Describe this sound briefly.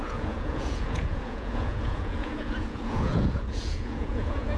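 Mountain bike ridden on a paved road, heard from a handlebar camera: steady wind rumble on the microphone and tyre noise, with scattered knocks and clicks.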